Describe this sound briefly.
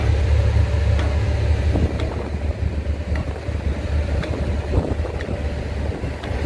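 Strong wind buffeting the phone's microphone, a heavy, unsteady low rumble, with a few faint taps of footsteps on steel ladder steps.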